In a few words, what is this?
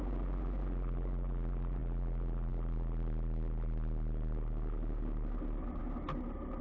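motorbike engine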